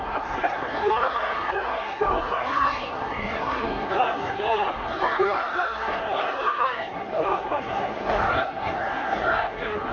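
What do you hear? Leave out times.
Crowd of spectrators talking and calling out at once, many overlapping voices with no single voice standing out.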